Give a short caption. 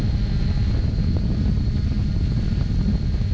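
3DR Solo quadcopter's four electric motors and propellers heard up close through its onboard GoPro.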